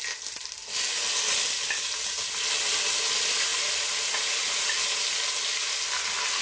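Onions frying in hot ghee and oil in a kadai: a steady, loud sizzle that jumps up sharply about half a second in.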